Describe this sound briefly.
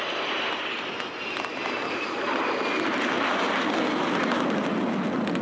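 Jet aircraft flying past low overhead.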